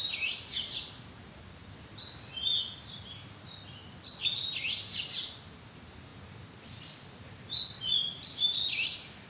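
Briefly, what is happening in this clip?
Oriental magpie-robin singing.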